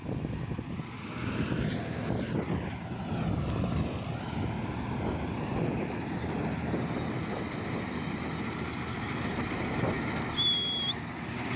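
Vishal combine harvester running under load while cutting crop, a loud steady mix of engine and cutter-bar and threshing noise that grows louder over the first few seconds. A brief high steady tone sounds for about half a second near the end.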